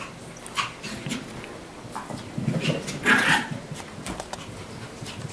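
A Maltese puppy playing with a ball on carpet: a few short dog sounds, the loudest just before three and a half seconds in, among light taps and scuffs of paws and ball.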